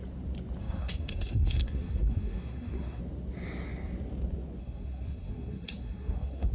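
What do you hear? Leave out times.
Metal climbing hardware clinking in scattered light clicks.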